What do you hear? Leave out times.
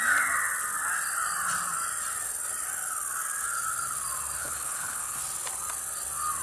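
A flock of birds calling continuously in many short overlapping calls that glide up and down in pitch, over a steady high hiss.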